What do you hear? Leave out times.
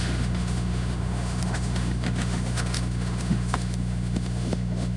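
Puppies' paws scrabbling and pattering on a quilted pad: scattered light ticks and scratches throughout, over a steady low hum.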